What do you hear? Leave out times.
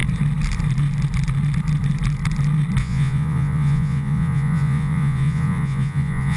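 Steady low rumble of wind and road vibration picked up by a bike-mounted GoPro HD camera in its housing while cycling along a road.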